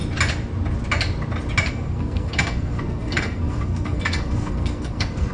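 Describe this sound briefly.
Hydraulic floor jack being pumped by its long handle, giving runs of sharp metallic clicks and clanks as it raises an ATV. A steady low hum runs underneath.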